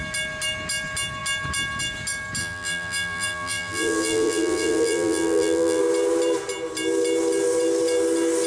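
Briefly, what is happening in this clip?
Grade-crossing bell ringing steadily as ALCo 2-8-2 steam locomotive #40 approaches.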